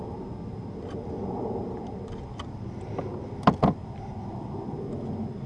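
Wire being stripped and handled with hand wire strippers: light clicks over a steady low rumble, with two sharp clicks close together about three and a half seconds in.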